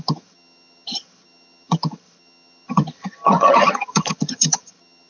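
Light clicking and tapping at a computer: a few scattered clicks, often in pairs, then a quicker run of them with one brief louder burst about three and a half seconds in.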